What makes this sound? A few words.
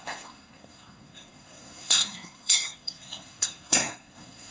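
cutlery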